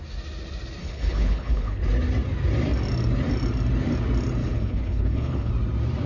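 Small-block 350 V8 with a gear drive starting: it cranks, catches about a second in, and then runs steadily with the gear drive's old hot rod sound.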